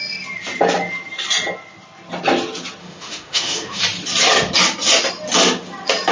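Cement mortar being scooped and scraped in a bucket, a series of short rough scraping strokes that grow louder toward the end.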